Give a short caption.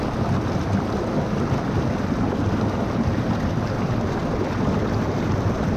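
Stream water rushing and splashing over boulders in a small cascade, a loud, steady rush with no letup.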